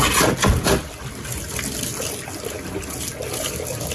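Bellows (accordion) plunger pumped a few quick strokes in a stainless-steel sink of hot water, squelching and splashing through the first second, forcing water down a slow-draining sink. Then water trickling as the sink drains.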